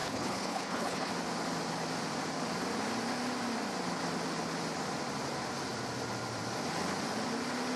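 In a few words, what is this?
truck engine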